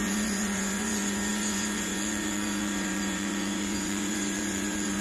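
Total TGT11356 1800 W electric pressure washer running steadily on a high-pressure jet, its motor and pump giving an even hum over the hiss of the water spray.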